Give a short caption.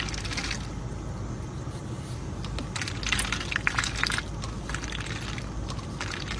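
Pet duck nibbling and dabbling with its bill at a muffin and a cup of water: three bursts of quick, crackly clicks over a low, steady car-cabin rumble.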